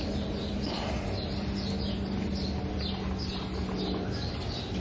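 A bird calling over and over in short falling chirps, about two a second, with a steady low hum underneath.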